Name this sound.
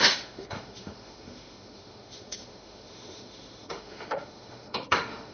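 tool handling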